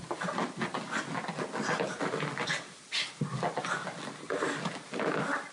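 Small shaggy dog rolling and wriggling on its back on carpet, its body and paws scuffing the carpet in short irregular bursts, along with the dog's panting.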